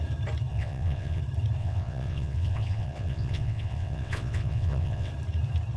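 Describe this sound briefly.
Rotary stone hand quern being turned by its wooden handle: a steady, low grinding rumble of stone on stone with occasional faint clicks.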